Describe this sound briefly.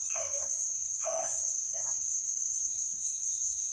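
Beagles baying in short pitched calls while trailing a rabbit.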